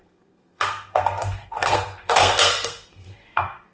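Handling noise from a metal rifle magazine and rifle on a tabletop: about five sharp clacks and knocks in quick succession, then a fainter one near the end.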